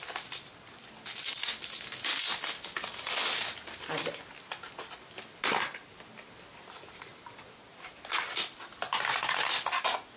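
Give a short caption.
Clear plastic wrapping crinkling and tearing as it is pulled off a cologne box, in irregular bursts with short quiet gaps between.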